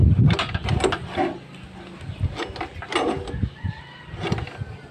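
Scattered light metal clicks and knocks as the exposed crankshaft and timing gears of an opened small single-cylinder gasoline engine are handled. A low rumble dies away in the first half-second.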